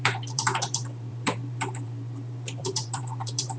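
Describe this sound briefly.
Computer keyboard keys clicking in quick irregular runs as a line of BASIC code is typed, over a steady low hum.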